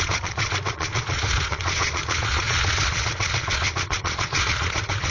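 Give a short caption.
Small fishing boat's engine running steadily under way, a rapid, even chugging that holds the same pace and level throughout.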